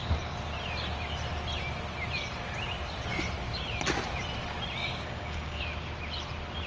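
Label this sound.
baseball glove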